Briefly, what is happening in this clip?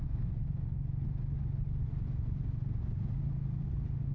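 Royal Enfield Classic 350's single-cylinder engine running at a steady, even pace under way, with wind and road noise.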